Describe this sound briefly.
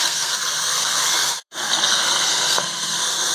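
Chunks of beef sizzling as they fry in hot oil in a steel pot, with a few light clicks of a metal ladle against the pot as they are stirred.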